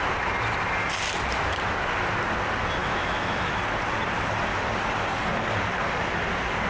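Steady hum of city traffic, with a brief hiss about a second in.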